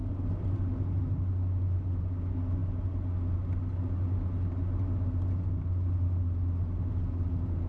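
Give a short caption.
Honda Civic EG5's D16Z6 1.6-litre SOHC VTEC four-cylinder engine running through a Sportex exhaust while driving.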